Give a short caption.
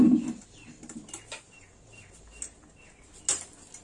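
Crab shell being cracked and cut by hand against a boti blade: a few sharp cracks and snaps.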